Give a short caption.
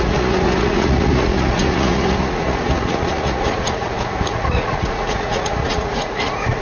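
A knife blade shaving thin slices off a fresh bamboo shoot: repeated crisp cutting clicks at an uneven pace, over a faint steady hum.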